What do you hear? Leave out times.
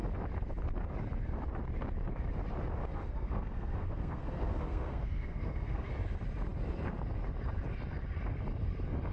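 Strong wind buffeting the microphone: a loud, steady low rumble that covers everything else.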